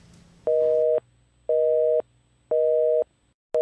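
Telephone busy tone after the call is hung up: a steady two-note tone beeping on and off about once a second, about five beeps, with a brief dead gap just before the last one.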